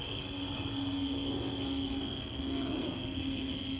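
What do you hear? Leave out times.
Crickets chirping in a steady high trill at night.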